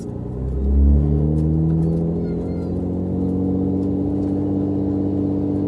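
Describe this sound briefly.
Nissan Skyline R33 GT-R's RB26DETT twin-turbo straight-six, heard inside the cabin.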